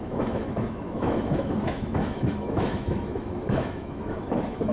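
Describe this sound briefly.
Passenger-train coach wheels running over rail joints and points.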